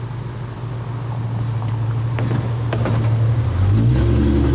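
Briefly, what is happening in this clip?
Ford Fiesta Mk2 engine pulling away and accelerating through the gears.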